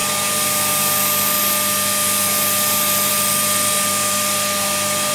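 Shop-built disc sander, driven by an old drill-press motor, running with the dust extraction that switches on automatically with it: a steady, loud rushing noise with a constant hum and whine.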